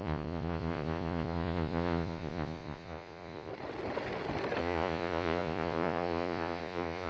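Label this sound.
cable car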